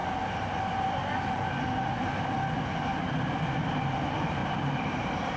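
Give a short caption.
Running noise inside a JR East E217 series electric motor car travelling at speed: wheels rolling on the rails with a steady hum from the traction motors.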